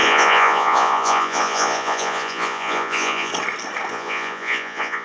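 Audience applauding, loudest at the start and slowly dying away near the end.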